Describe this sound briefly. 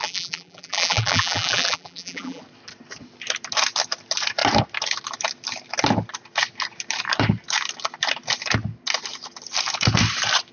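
2015 NRL Elite trading cards handled and sorted by hand: cards sliding and flicking against one another, with frequent irregular sharp taps as cards and small stacks are set down and squared on a wooden desk.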